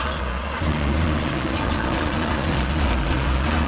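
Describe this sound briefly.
Heavy earthmoving machine's diesel engine running under load.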